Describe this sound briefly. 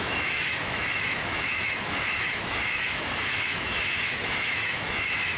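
A Deutsche Bahn long-distance passenger train passing at speed.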